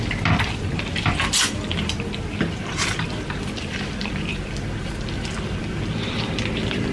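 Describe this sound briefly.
Close-up eating sounds: instant noodles slurped and chewed, a fork clicking against the pan, and a roast chicken torn apart by hand.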